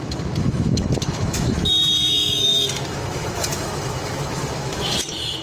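Passenger train running across an overhead railway bridge: a steady rumble and clatter of wheels and coaches. A horn sounds for about a second some one and a half seconds in, and briefly again near the end.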